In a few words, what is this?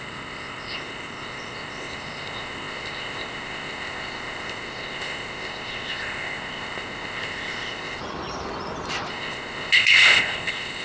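clicker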